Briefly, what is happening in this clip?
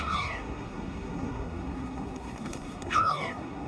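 Gulls calling.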